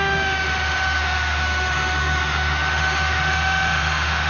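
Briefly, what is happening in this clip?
Massey Ferguson 385 and Ford 3610 tractors' diesel engines running steadily under heavy load while pulling a loaded trolley in tandem: a low drone with a steady whine over it.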